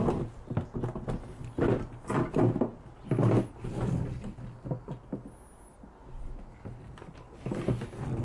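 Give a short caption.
Irregular thunks and knocks of a fuel pump assembly and hands bumping against a plastic IMS fuel tank as the pump is worked through the tank's opening.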